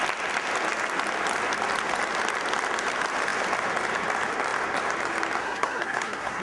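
Audience applauding: a steady burst of clapping that starts at once and dies away near the end.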